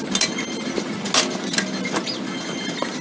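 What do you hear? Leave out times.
Steel hand truck clanking as it is wheeled across grass and pushed up to a heavy iron swage block.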